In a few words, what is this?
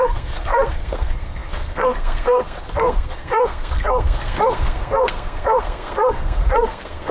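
dog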